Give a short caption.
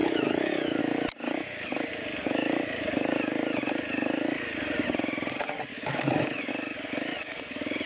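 Honda CRF250L's single-cylinder four-stroke engine running as the bike is ridden off-road, its revs rising and falling.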